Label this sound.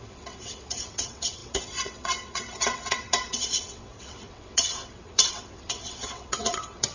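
pan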